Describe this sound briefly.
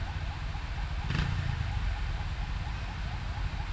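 Motorcycle on the move: a steady low rumble of wind on the microphone mixed with engine noise.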